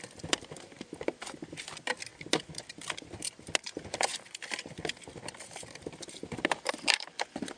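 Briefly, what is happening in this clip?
Dense, rapid clattering, knocking and rustling of household things being handled and packed away in a travel trailer's cabinets and counters.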